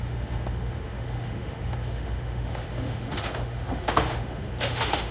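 A cardboard box and plastic food packets being handled, with a few brief rustles and crinkles in the second half, over a steady low hum.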